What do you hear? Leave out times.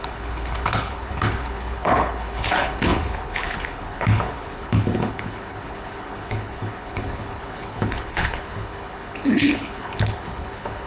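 Irregular sharp clicks and taps, about a dozen spread unevenly, of small plastic suspension parts and a small tool being handled and fitted together on a WLToys 144001 RC car.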